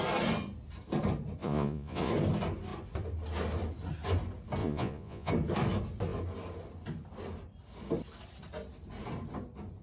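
A 16-gauge steel floor patch panel being worked into place in a car's floor pan: irregular scraping and rubbing of sheet metal on sheet metal, broken by several sharp knocks, the loudest about two seconds in.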